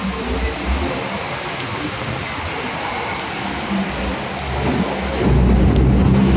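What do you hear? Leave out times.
Hong Kong Light Rail Phase 5 vehicle passing close by on a curve, its running gear rumbling with a steady motor hum.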